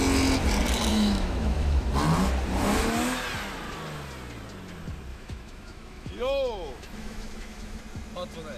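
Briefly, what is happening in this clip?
BMW 325i's engine revving up and down over and over as the car is thrown into a drift on snow.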